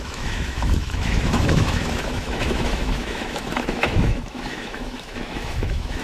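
Mountain bike rolling slowly over a leaf-covered dirt trail: the tyres rumble and rustle through the leaves, with a few sharp knocks from bumps in the trail, the loudest right at the start.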